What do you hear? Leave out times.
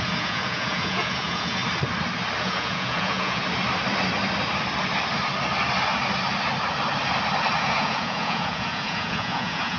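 Bombardier Dash 8 Q400 turboprop.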